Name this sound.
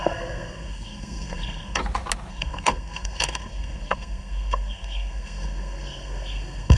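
knocks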